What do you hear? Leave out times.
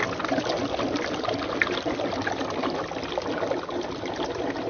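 Homemade HHO (oxyhydrogen) generator running, its potassium-hydroxide electrolyte cell and bubbler bubbling hard as they make gas: a steady, dense crackle of bubbles.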